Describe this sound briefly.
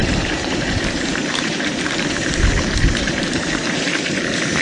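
Bacon-wrapped trout frying in a pan on a camp stove, sizzling steadily, with a few clicks and knocks mixed in.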